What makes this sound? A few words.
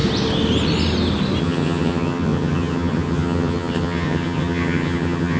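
bird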